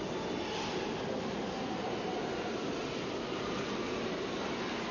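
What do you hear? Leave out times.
New York City Subway R160 train with Siemens propulsion running past close along the platform, loud and steady.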